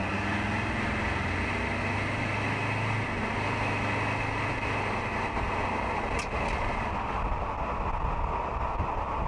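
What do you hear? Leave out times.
Ford Ranger 3.2-litre five-cylinder turbo-diesel heard at the tailpipe of a 2¾-inch mandrel-bent stainless DPF-back exhaust with the standard resonator.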